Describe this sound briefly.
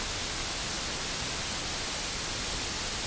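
Steady hiss of recording noise, with no distinct sound event.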